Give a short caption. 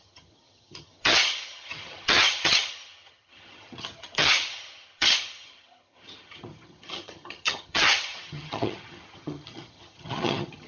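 Rifle shots from several shooters on a firing line: about a dozen sharp cracks at irregular intervals, with fainter clicks between them.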